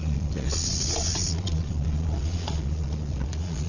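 Handling noise from a plastic desk fan being turned in the hands: a short hissing scrape about a second in, then a few light clicks and knocks, over a steady low hum.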